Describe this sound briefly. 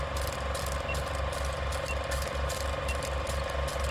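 Produced intro sound bed under the title card.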